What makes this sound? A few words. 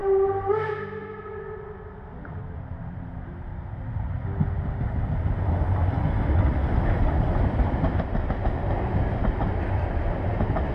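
steam train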